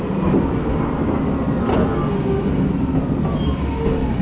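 Gakunan Railway 7000-series electric railcar (a rebuilt Keio 3000-series car) pulling away from a station, heard from the driver's cab: a steady running rumble with a motor and gear whine that glides slowly in pitch. The wheels click over rail joints twice.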